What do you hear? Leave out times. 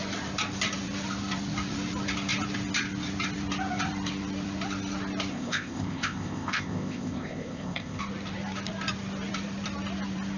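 Noodles stir-frying in a large wok.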